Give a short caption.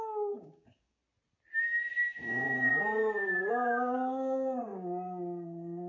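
A Samoyed howling: four long howls with short breaths between them, each dropping in pitch as it fades, the last three opening on a high note before sliding down.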